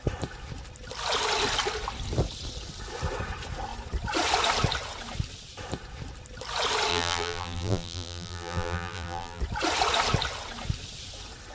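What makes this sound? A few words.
ocean waves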